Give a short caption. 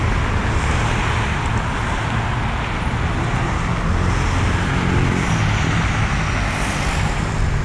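Multi-lane road traffic: a steady rush of tyres and engines from passing cars and buses, with a heavy low rumble.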